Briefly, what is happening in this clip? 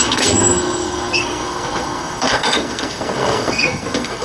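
Metal clanks and clicks of the brass operating handles being fitted and seated on an electric locomotive's controller.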